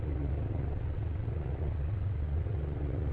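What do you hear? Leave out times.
Motor scooter engine running steadily at cruising speed, with wind and road noise, heard from the rider's own scooter.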